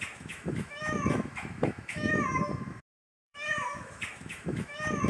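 A cat meowing again and again, each meow a falling cry, over a man's talking. There is a half-second break of silence just past the middle.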